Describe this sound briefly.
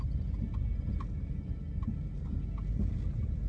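Vehicle engine running low and steady, heard from inside the cab while crawling over a rough dirt off-road trail, with scattered light knocks and rattles as it rocks over the ruts.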